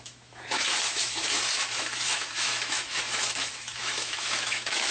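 Packaging being handled and pulled open, crinkling and rustling in a quick run of sharp crackles that starts about a second in, with a louder flurry near the end.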